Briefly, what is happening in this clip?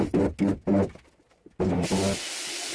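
Floor tiling on large porcelain tiles.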